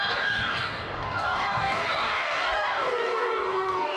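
Volleyball rally on a hardwood gym floor: athletic shoes squeaking as players move, over players' calls and spectators' voices.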